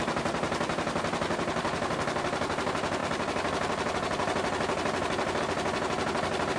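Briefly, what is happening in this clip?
Newspaper press folder running at speed: a dense, rapid mechanical clatter over a steady machine hum.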